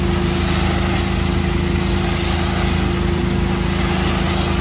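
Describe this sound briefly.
Pressure washer running steadily on its small engine, with the hiss of its wand spraying water over a foam-covered car.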